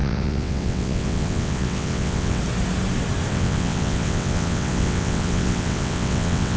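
Steady rushing of flowing creek water: an even, unbroken hiss with a low hum underneath.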